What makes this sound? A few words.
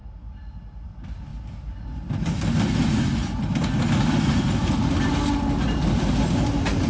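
locomotive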